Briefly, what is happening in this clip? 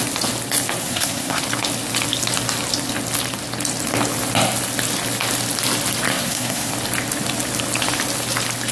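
Fish pieces frying in hot oil.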